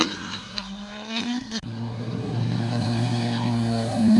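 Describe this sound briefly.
Drift cars' engines revving hard through a slide, the pitch climbing and dropping again and again as the throttle is worked, with tyre squeal from the sliding tyres.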